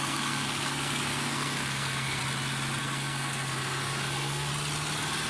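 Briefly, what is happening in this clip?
Engine of a small tracked carrier loaded with rice sacks, running as it crawls through mud.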